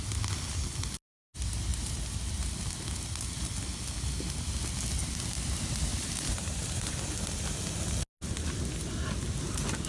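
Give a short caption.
Open wood fire crackling and hissing, with pieces of pork sizzling on a stick grill above the flames: a steady hiss with scattered sharp crackles.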